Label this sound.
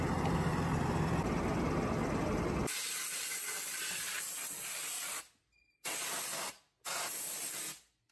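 engine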